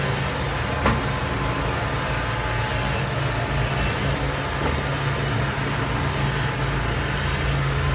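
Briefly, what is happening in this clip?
Roomba 620 robot vacuum running: the steady hum of its vacuum motor and brushes, fading a little and coming back as the robot moves about.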